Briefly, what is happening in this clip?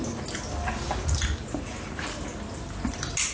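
Close-miked wet eating sounds of a khinkali, a Georgian meat dumpling, being bitten into and its juice slurped, with many short lip-smacking clicks.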